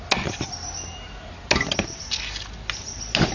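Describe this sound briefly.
Large knife chopping stalks of lemongrass on a wooden chopping block.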